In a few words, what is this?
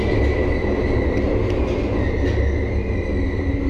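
subway train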